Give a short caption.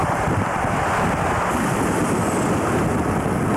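Steady road and engine noise from a vehicle travelling at speed, with wind buffeting the camcorder microphone.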